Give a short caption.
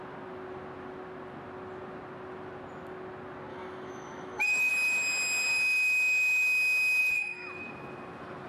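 Steady hum of the train standing at the platform.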